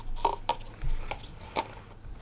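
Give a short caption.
A handful of short, sharp clicks and taps from painting tools being handled and put down and a canvas being gripped, with a faint steady low hum underneath.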